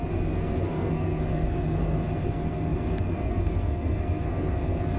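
Cabin noise of a Boeing 747-400 taxiing after landing: a steady low rumble from the idling engines and the wheels rolling on the taxiway, with a faint steady whine over it.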